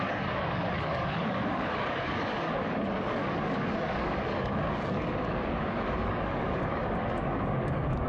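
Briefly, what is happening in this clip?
Pair of Dassault Mirage 2000D fighter jets, each with a single M53 turbofan, making loud, steady jet noise at full power with afterburners lit as they pull up and climb away.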